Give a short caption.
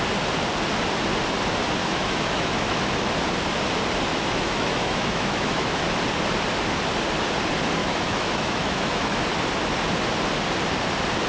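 Waterfall pouring over a concrete dam wall: a steady, even rush of falling water that does not change in level.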